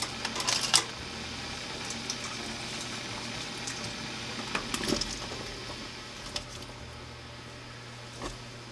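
Water boiling and bubbling in a pan, with sharp metallic taps and clicks of a mesh strainer against the pan as sliced ginger is dropped in to blanch.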